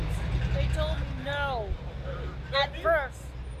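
Low rumble of heavy street traffic, louder in the first two seconds as a large vehicle goes by, under a few brief fragments of speech.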